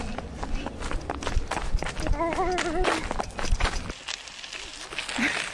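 Running footsteps on a paved path, heard through a rumble of camera handling while the person filming runs. A voice calls out briefly in the middle. The running sound stops abruptly about three and a half seconds in.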